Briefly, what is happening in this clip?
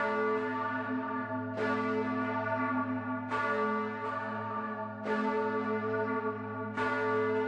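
Large bronze church bells (Grassmayr, Innsbruck) swinging and ringing, heard close up in the bell tower.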